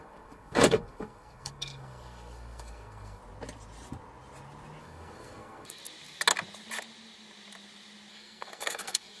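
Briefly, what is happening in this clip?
Irregular metallic clinks, rattles and knocks of hands and tools working inside an Audi TT's bare steel door cavity on the window regulator.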